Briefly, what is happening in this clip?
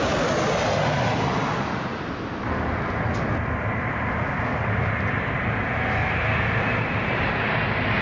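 Twin-engine jet airliner on final approach passing low overhead with landing gear down.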